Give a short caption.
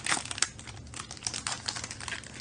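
Foil hobby packs of Panini Donruss Optic basketball cards being torn open and crinkled by hand, in repeated bursts of tearing and rustling with quieter gaps between.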